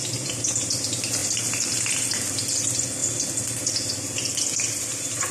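Chopped onion and garlic sizzling in hot cooking oil in a wok: a steady high hiss with scattered small crackles.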